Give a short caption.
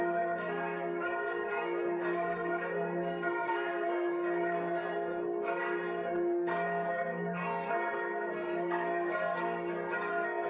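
Full peal of four swinging church bells, tuned f', as', b' and des'', ringing together in a dense, unbroken run of overlapping strikes.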